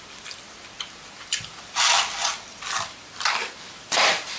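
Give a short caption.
McDonald's cardboard fries carton handled and set down: a few short rustling scrapes.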